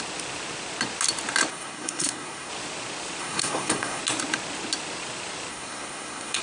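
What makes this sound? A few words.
lock pick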